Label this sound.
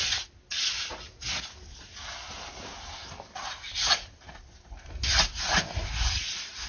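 scraping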